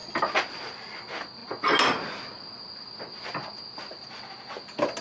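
Clanks and knocks of a steel 330 Conibear trap being handled and worked in a cast-iron bench vise. There are several light knocks, with one louder metallic clank about one and a half seconds in that rings briefly.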